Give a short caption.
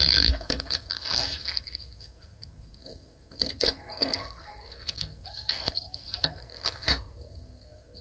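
Metal clicks, clinks and scrapes as the rusted wire bail and coil spring of an old sheet-metal mouse trap are worked loose with pliers and a screwdriver.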